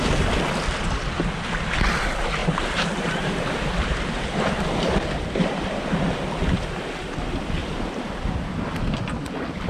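Wind buffeting the microphone over waves washing along the hull of a sailboat under sail, with a single sharp slap about one and a half seconds in.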